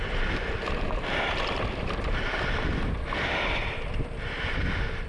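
Wind buffeting the microphone with a loud, uneven rumble, and heavy breathing coming in waves about every two seconds.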